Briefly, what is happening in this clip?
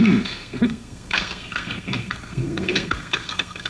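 Dishes, cutlery and glasses clinking and tapping at a dinner table in many short sharp clicks.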